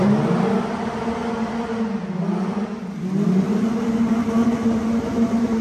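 Twin-engine Honda Civic's engines running hard at high revs, the pitch dipping briefly about two seconds in, then climbing back and holding steady.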